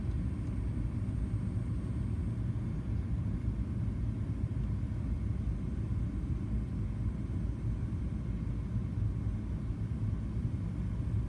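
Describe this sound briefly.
Airliner cabin noise during descent: a steady, loud low rumble of engines and airflow, unchanging throughout.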